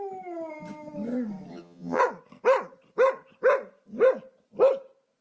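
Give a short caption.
English springer spaniel howling: a long howl falling slowly in pitch.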